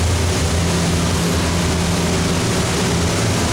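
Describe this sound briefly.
A fishing boat's engine running steadily, a constant low hum, over a steady rush of wind and water.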